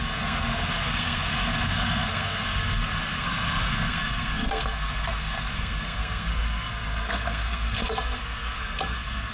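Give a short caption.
A blue tit moving and pecking in a wooden birdhouse.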